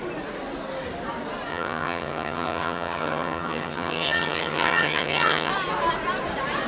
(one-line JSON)
{"title": "mettmann, schule, schüler in der pause - mettmann, schule, schueler in der pause", "description": "aufnahme in der schulpause auf dem schulgelaende\nproject: social ambiences/ listen to the people - in & outdoor nearfield recordings", "latitude": "51.25", "longitude": "6.97", "altitude": "125", "timezone": "GMT+1"}